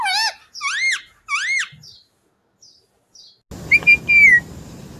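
Indian ringneck parakeet calling: three quick rising-and-falling calls in the first two seconds, a pause, then a longer call about four seconds in and another starting just before the end.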